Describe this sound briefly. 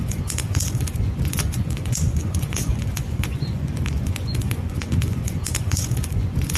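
Wood campfire crackling: burning logs giving off frequent irregular sharp pops and snaps over a low steady background.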